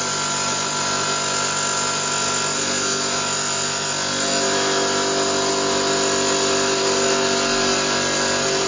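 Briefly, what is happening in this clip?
Electric stone saw running steadily while cutting through an agate nodule.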